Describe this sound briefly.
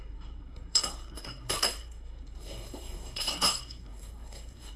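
Metal chopsticks and spoons clinking against ceramic bowls and plates at a meal table: scattered light clicks.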